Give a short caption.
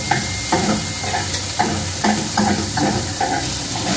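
Beef and onion sizzling in a frying pan while being stirred, with the utensil clicking and scraping against the pan.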